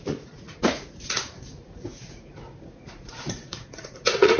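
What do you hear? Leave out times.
Kitchen utensil handling at a counter: a spoon tapping and scraping a measuring cup over a mixing bowl, scattered light clicks.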